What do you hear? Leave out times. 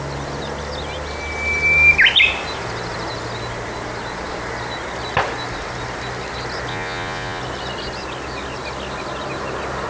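Birds chirping now and then over the faint low drone of a Boeing 787-8's Rolls-Royce Trent 1000 jet engines during landing.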